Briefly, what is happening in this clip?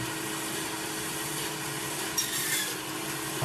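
Electric meat band saw running with a steady motor hum, its blade cutting one-inch slices through a beef backbone.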